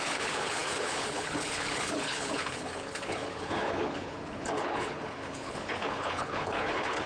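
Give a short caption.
Liebherr 946 excavator demolishing a building: a steady din of crunching, scraping and clattering concrete and debris, with frequent sharp knocks and clinks of breaking material.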